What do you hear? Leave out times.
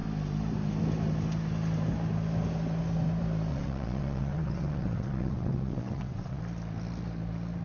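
Knocks and thumps as a dead pig is hauled onto a ute's tail door and tray.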